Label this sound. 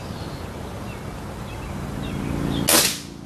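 air rifle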